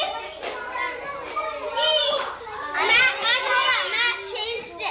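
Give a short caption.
A group of kindergarten children chattering and talking over one another, their high young voices overlapping without pause.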